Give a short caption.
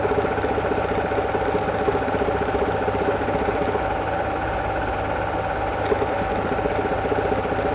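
8mm cine projector running steadily: a constant mechanical whirr with a steady hum tone and a fast, even flutter from the film transport.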